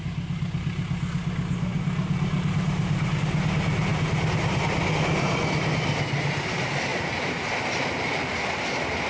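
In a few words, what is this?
train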